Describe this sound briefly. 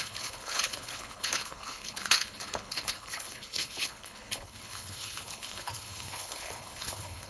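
Egg whites sizzling in a nonstick frying pan while a wooden spatula taps and scrapes the pan as the whites are stirred.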